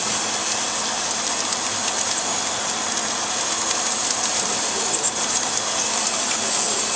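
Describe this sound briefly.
Horizontal flow-wrapping packaging machine running steadily, sealing product bundles in clear plastic film: a constant high hiss over a low hum.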